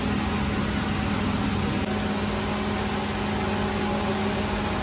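Steady mechanical hum of bakery machinery, a constant low drone that holds one pitch without change.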